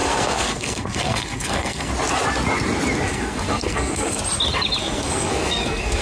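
German Shepherd dog panting close by.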